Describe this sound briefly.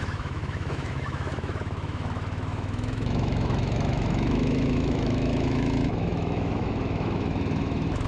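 Snow Dog motorized snow tow's small engine running under load as it pulls along a snowy trail, its pitch rising and falling with the throttle, with a few abrupt changes in pitch and level.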